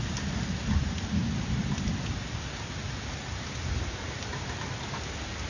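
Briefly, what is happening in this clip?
Steady rain falling on leaves and grass.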